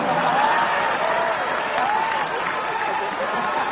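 Audience applauding steadily, with a few voices rising and falling over the clapping.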